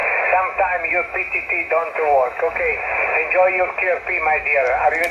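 A distant amateur station's voice received in single-sideband on a Xiegu X5105 HF transceiver, played through its speaker: continuous, thin, band-limited speech over a steady hiss.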